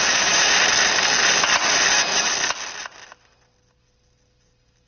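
Electrical arcing across saline-wetted, nicked Poly-X (BMS 13-42A) aircraft wire insulation on a 400 Hz supply: dense, loud crackling and rapid popping. It stops fairly abruptly about three seconds in, leaving a faint hum. The sound is the sign of wet arc tracking, where carbonised insulation conducts between the damaged wires.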